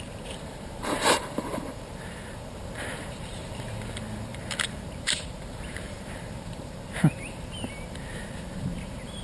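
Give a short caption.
Sharp mechanical clicks from an airsoft pistol being worked by hand, its slide and action snapping as it is checked over. There are a couple of single clicks early on.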